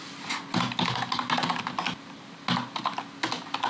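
Typing on a computer keyboard: a quick run of keystrokes about a second in, a short pause, then another run of keystrokes.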